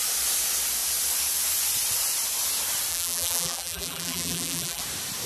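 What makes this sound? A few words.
pressure washer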